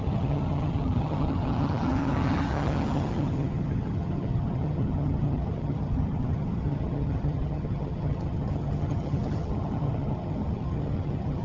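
Steady low hum of road traffic and a running engine, with one vehicle passing: a broad whoosh that swells and fades about one and a half to three and a half seconds in.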